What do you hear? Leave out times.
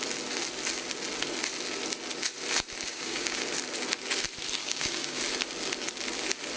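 Dry-aged ribeye steak searing in hot fat in a skillet: a steady sizzle with constant small crackles and pops.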